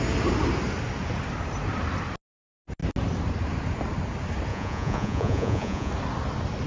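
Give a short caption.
Road traffic running close by, cars and a city bus passing, with a deep wind rumble on the microphone.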